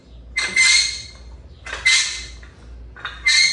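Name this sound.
breathing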